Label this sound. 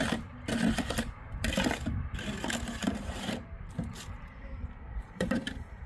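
construction work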